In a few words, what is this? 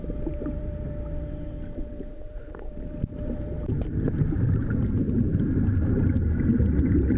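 water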